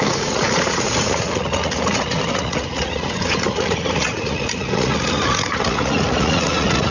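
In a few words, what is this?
ride-on toy car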